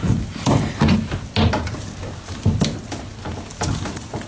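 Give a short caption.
Clear plastic sap tubing being twisted and pushed onto a plastic fitting by hand: scattered knocks and clicks.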